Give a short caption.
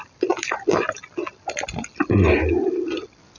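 Close-up chewing of crunchy battered fried tempeh.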